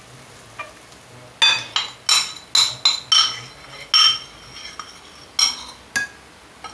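Metal wire whisk clinking against a glass mixing bowl while stirring: a quick run of about seven sharp, ringing clinks starting about one and a half seconds in, then three or four scattered ones.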